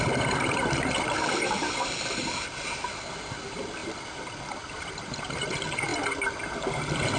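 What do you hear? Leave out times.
Scuba diver breathing underwater through a regulator.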